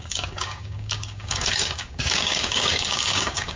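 Crinkling and rustling of plastic packaging, a quick crackle of clicks, as a bag of shredded cheese is handled; loudest in the second half.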